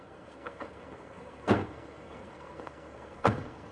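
Two car doors slammed shut, the second about two seconds after the first, with faint footsteps on pavement between.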